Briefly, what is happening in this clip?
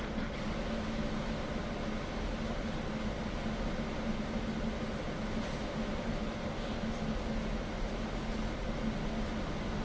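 Steady drone of engine and tyre noise inside a moving Hong Kong–Zhuhai–Macau Bridge shuttle bus, with a constant low hum under it.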